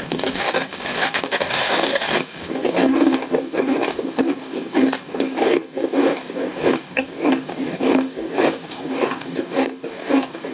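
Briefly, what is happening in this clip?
A person biting into and chewing fluffy shaved ice close to a lapel microphone.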